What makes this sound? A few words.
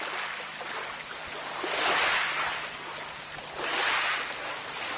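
waves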